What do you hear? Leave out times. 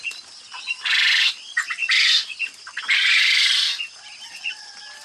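Caged quail chirping with many small, short calls, broken by repeated loud bursts of fluttering and scuffling in the wire cages.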